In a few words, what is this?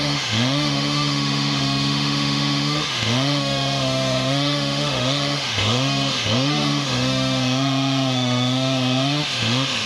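chainsaw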